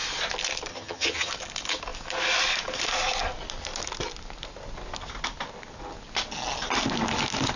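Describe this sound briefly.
Paper crinkling and rustling in short bursts, with light clicks, as sheets are handled by hand.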